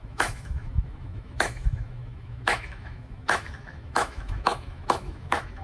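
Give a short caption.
One person clapping, a slow clap that speeds up.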